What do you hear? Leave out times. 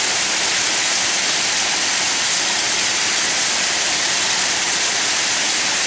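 Railway ballast cleaner at work: a loud, steady rush of noise from its machinery and ballast stones pouring back onto the track.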